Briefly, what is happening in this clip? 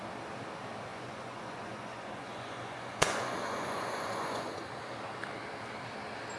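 Glassblowing bench torch flame burning with a steady hiss.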